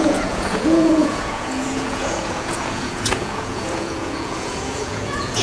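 A bird's low hooting calls: two short, rounded hoots about a second apart, then a softer, flatter one. A sharp click comes partway through.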